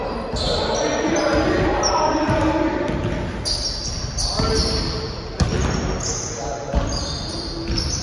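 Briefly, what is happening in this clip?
Basketball bouncing again and again on a hardwood gym court during pickup play, with players' voices calling out, all echoing in a large gym hall.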